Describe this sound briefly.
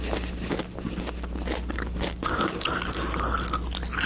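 A person chewing a mouthful of raw watermelon rind.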